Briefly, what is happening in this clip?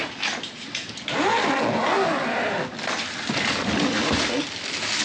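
A new hard-shell suitcase being handled: scattered sharp clicks and knocks from its shell and combination lock, over a rustling, crinkling noise.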